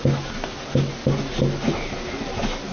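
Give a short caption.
Pencil writing on notebook paper: faint scratching.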